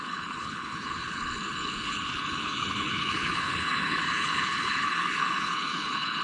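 Two-burner LPG camp stove burner running under a billy of water, a steady hiss that grows slightly louder partway through.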